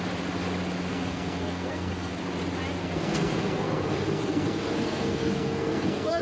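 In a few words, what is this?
motorboat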